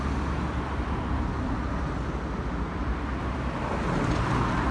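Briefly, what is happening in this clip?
Road traffic: cars passing one after another, a steady wash of tyre and engine noise that swells and eases several times, with a low engine rumble underneath.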